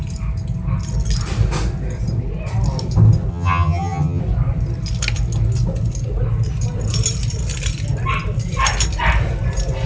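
A kitten mewing in short, small cries a few times, among clicks and rustling from play.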